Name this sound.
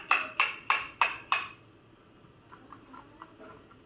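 hammer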